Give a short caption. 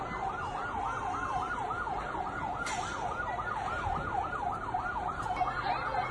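Fire truck siren sounding continuously, a fast two-tone warble that repeats without a break.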